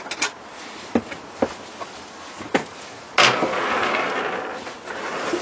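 Car carpet being handled and fitted over a bare metal floor: a few light knocks and taps, then one sharp knock about three and a half seconds in followed by a second or so of rustling and scraping as the carpet is pushed into place.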